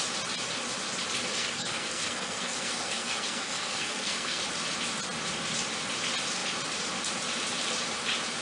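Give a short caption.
Rainstorm: steady rain hissing, with many close drops ticking throughout.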